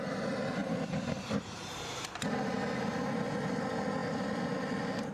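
An engine idling steadily at an even pitch, dipping briefly about one and a half seconds in, with a couple of sharp clicks.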